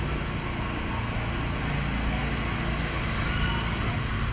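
Steady low rumble of motor vehicles running, a constant engine hum.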